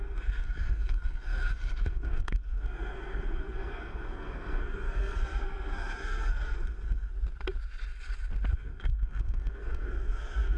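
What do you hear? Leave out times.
Wind buffeting an action camera's microphone during a downhill ski run, with skis scraping over packed snow.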